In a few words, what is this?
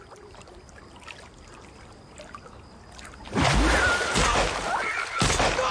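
splashing water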